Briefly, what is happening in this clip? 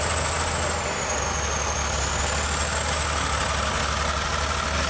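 Shantui SD22 crawler bulldozer's diesel engine running steadily as the dozer pushes dirt.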